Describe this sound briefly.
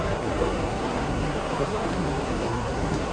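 Car driving on a rain-soaked highway, heard from inside the cabin: a steady rush of tyre and road noise on the wet pavement.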